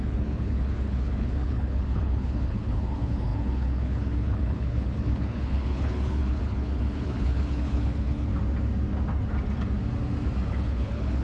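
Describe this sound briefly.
Heavy diesel earthmoving machine running steadily under load, a deep drone with a steady whine, and scattered clanks and knocks from the machine at work.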